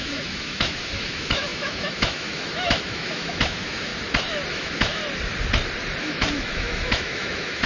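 Impact sprinkler on a tripod ticking as its arm strikes the water jet, evenly about three clicks every two seconds, over the steady hiss of the spray.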